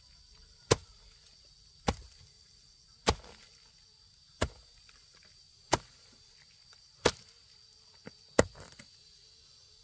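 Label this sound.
tool strikes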